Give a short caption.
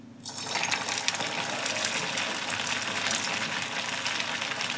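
Hot oil in a kadai deep-frying a stuffed bread roll.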